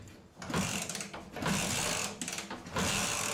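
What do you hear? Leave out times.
Dnepr MT-16 flat-twin engine being kick-started again and again. There are about seven kicks, each turning the engine over in a short mechanical burst, and it does not catch and run.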